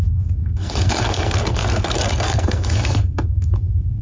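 Paper takeout bag crinkling as it is handled and opened: a dense crackle for about two seconds starting half a second in, then a few scattered clicks, over a steady low hum.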